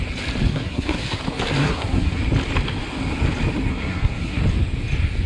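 Wind buffeting the microphone of a moving ride, a heavy uneven rumble with scattered short knocks and rattles.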